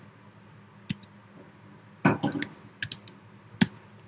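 Scattered computer keyboard key presses: single sharp clicks, roughly a second apart, with a short louder clatter a little past two seconds in.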